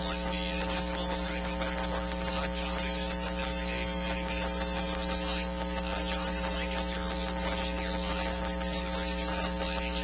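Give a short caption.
Steady electrical mains hum and buzz with a constant hiss from a sound system's recording chain, unchanging throughout, with no other sound.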